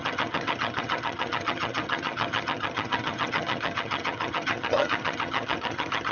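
Homemade drink-can Stirling engine running with a fast, even clacking. The clacking is mostly the piston catching a little in its cylinder, because the crank throw is too long for the cylinder.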